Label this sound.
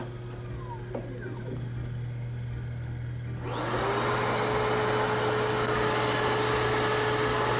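shop vac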